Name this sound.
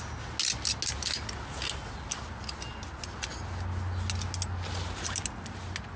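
wrench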